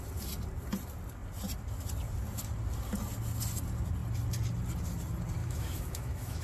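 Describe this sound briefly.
Small scratches and clicks from gloved fingers working a new rubber rear main seal half around the crankshaft journal, pushing it into its groove. A steady low hum runs underneath.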